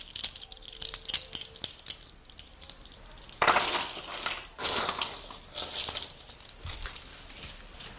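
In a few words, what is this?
seashells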